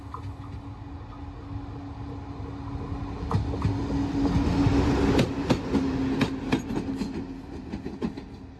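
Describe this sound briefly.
A train passing on the line.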